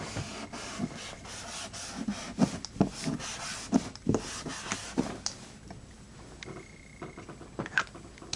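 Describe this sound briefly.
Joystick Tuff paint marker's tip scratching and tapping across a whiteboard as letters are written, in irregular short strokes with sharp taps.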